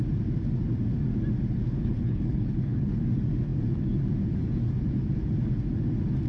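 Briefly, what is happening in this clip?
Boeing 777-200ER cabin noise in flight: the engines and rushing airflow heard through the fuselage as a steady, low drone.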